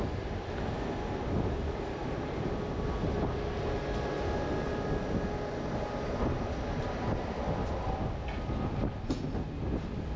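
Wind buffeting the microphone, a loud steady low rumble, with a faint steady hum above it and a few light clicks near the end.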